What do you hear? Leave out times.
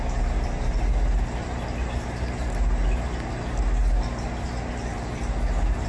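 Aquarium running: steady trickling, bubbling water with a low, steady hum underneath.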